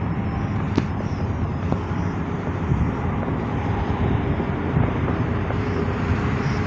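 Steady outdoor rumble of city traffic, with a few faint clicks.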